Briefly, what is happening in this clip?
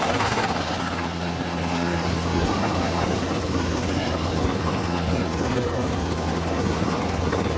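Helicopter engine and rotors running, heard from aboard.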